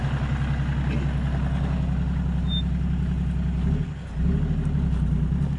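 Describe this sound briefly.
4x4 vehicle's engine running steadily with a low drone.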